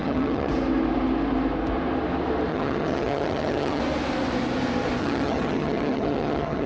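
A field of NASCAR Cup stock cars running at racing speed, their V8 engines blending into one steady drone.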